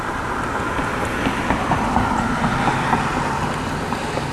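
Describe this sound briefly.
A vehicle crossing the road bridge.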